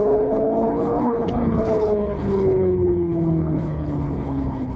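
Ferrari 458 Italia's naturally aspirated V8, heard from inside the cabin. The revs climb slightly for about a second, then fall smoothly and steadily over the next few seconds as the car slows into a corner.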